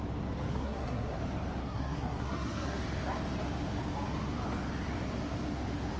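Steady low rumble of a car ferry's machinery while berthing, with a rising whine that sweeps up and starts over three times.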